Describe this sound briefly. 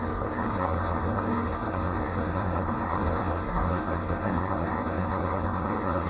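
DJI Phantom quadcopter's motors and propellers running as it hovers, heard from the GoPro mounted on it: a steady whine of several tones over a strong low rumble.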